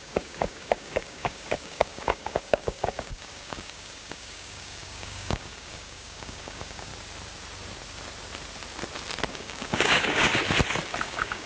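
Horses' hooves galloping on a dirt trail: a quick, even run of hoofbeats at first, a single beat midway, then a louder, denser clatter near the end, over the steady hiss of an old film soundtrack.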